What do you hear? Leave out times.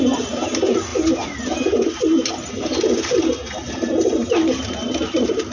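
Several domestic pigeons cooing over one another without pause, with a few short high chirps among them.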